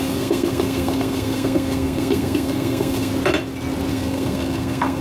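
Spatula scraping and clicking against a non-stick frying pan as scrambled eggs are stirred quickly: a string of light clicks, with a louder knock about three and a half seconds in and one more near the end.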